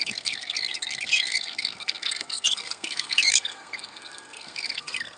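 Many birds singing at once: a dense chorus of overlapping chirps and whistles, some sliding in pitch.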